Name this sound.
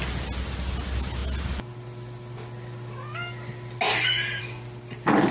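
cat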